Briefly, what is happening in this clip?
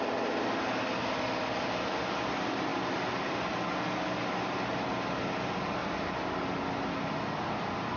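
Starboard Yanmar diesel generator engine running steadily and loud, freshly started by hand.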